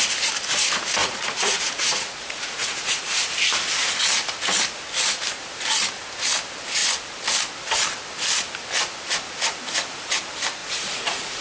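Paper tissue rubbed back and forth over the rear panel of a Dell Dimension 4550 desktop case, wiping off dust: a quick run of dry swishing strokes, about two to three a second.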